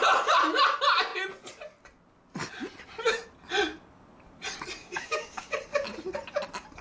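People laughing and chuckling in three bursts. The first, at the start, is the loudest.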